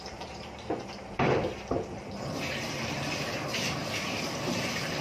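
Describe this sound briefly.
Pork adobo and potatoes simmering in pans on the stove.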